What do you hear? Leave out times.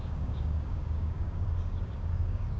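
A steady low rumble with scattered short, falling bird chirps over it.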